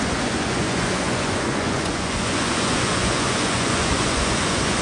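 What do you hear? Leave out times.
Whitewater of a fast forest creek rushing and cascading over boulders: a steady, even rush of water whose tone shifts slightly a few times.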